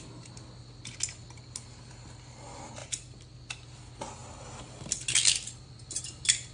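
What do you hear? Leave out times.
Clear plastic shrink-wrap crinkling as it is peeled off a boxed laptop, among taps and knocks from handling the cardboard box.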